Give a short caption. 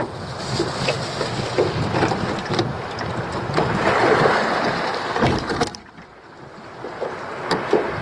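Small dinghy being pushed off and boarded in shallow water: water sloshing and splashing around the hull, with scattered knocks of feet and oars against the boat, under wind on the microphone.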